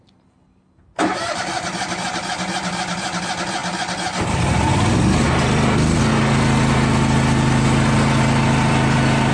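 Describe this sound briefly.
Miller Trailblazer 325 welder-generator's carbureted gasoline engine cranking on its electric starter.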